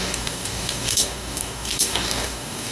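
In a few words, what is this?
torque wrench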